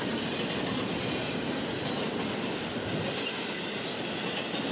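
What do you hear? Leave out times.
Double-stack container train's loaded well cars rolling steadily past, a continuous rumble and rattle with scattered wheel clicks over the rail.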